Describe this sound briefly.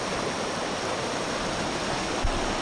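Steady, even rush of flowing water, such as river rapids or a waterfall.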